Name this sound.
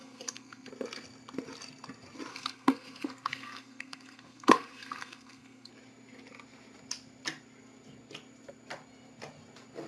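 slime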